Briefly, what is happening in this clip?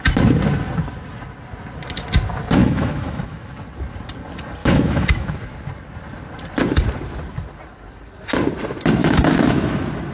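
Daylight aerial firework shells bursting overhead.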